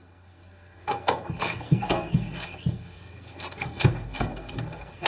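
Hand wrench working a bolt under a truck's hood: a run of irregular metal clicks and clinks, a few a second, starting about half a second in.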